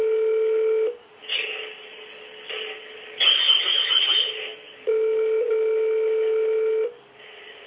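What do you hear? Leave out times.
US telephone ringback tone heard down a phone line.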